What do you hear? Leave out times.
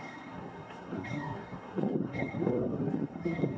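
The Indian Pacific's stainless-steel passenger carriages rolling slowly by on a curve, a steady uneven rumble of wheels on rail.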